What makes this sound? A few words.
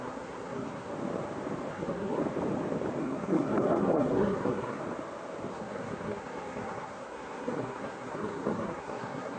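RC jet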